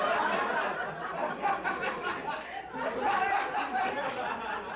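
A studio audience laughing loudly, many voices at once, with a brief dip about three seconds in before the laughter picks up again.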